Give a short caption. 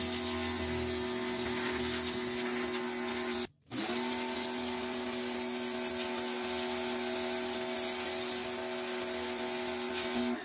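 Pressure washer running steadily, its water jet hissing against aluminum casts.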